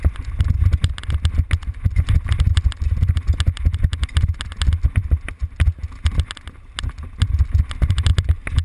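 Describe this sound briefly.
Mountain bike riding fast down a dirt singletrack, with constant irregular rattling and knocking as it runs over bumps and roots, and low wind rumble on the microphone.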